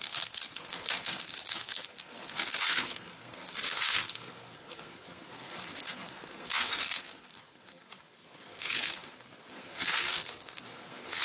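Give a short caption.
Clay being crushed and torn apart in the hands.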